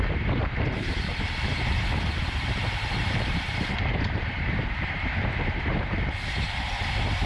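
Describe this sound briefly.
Steady wind buffeting and road noise on a bicycle-mounted camera's microphone while riding in a road-race group at over 30 mph.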